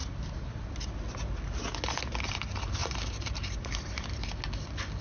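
Origami paper being folded and creased by hand: faint crinkles and a few soft clicks, the sharpest about one and a half and two and a half seconds in.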